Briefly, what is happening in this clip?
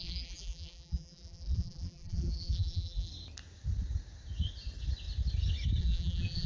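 Small birds chirping and singing in pine woods, many quick high notes, over an uneven low rumble of wind gusting on the microphone.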